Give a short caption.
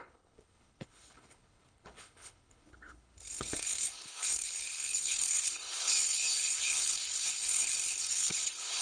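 Handheld angle grinder running and cutting into a metal castor clamped in a bench vise, to take the castor apart.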